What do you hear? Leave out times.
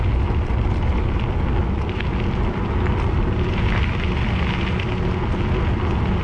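Steady rumbling noise of wind on the microphone and tyres rolling over a gravel track, with a faint steady hum underneath.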